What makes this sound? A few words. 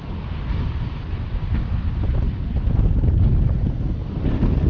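wind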